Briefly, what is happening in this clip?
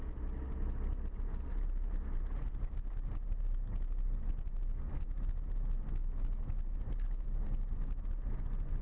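A vehicle driving steadily along an unsealed dirt road: continuous low engine and tyre rumble with a fine crackle of gravel under the tyres.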